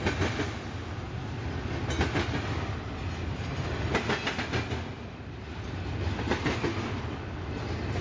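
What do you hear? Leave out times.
Double-stack intermodal freight train passing.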